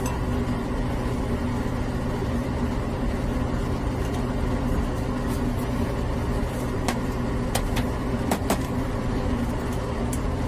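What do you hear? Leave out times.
Steady mechanical hum of laboratory equipment, a motor or fan running at constant speed, with a few faint clicks.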